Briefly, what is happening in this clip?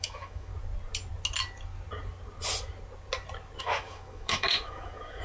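Scattered light clicks and knocks of a glass beer bottle and a glass being handled on a table.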